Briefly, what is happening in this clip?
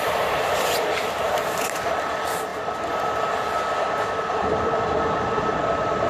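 Long Island Rail Road M3 electric multiple-unit train running along the track, heard from inside the rear car: a steady rumble of wheels and running gear with a thin, steady whine above it.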